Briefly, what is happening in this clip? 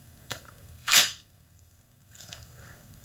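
A homemade Lego brick gun with a drum magazine being cocked and fired. A few small plastic clicks come first.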